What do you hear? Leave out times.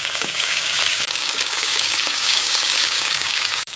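Marinated stingray pieces frying in hot mustard oil in an aluminium kadai, with a steady sizzle.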